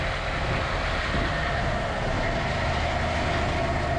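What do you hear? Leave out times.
Southend Pier Railway's electric passenger train pulling into the station and drawing up alongside the platform: a steady low rumble.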